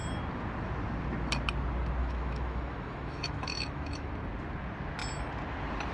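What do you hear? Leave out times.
Scattered sharp metallic clicks and clinks of an Allen key working the bolts of a Yamaha V Star 650's oil filter cover as the cover comes off, over a steady low rumble of street traffic.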